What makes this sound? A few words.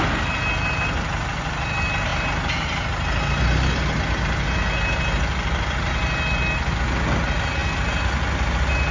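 reversing alarm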